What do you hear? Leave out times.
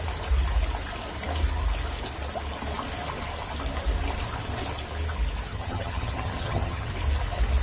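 Shallow water rushing steadily down a narrow concrete ditch, an even flowing and splashing sound.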